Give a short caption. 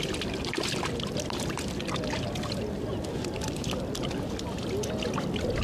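Water splashing and running off a keepnet as the netted fish are let back into the river.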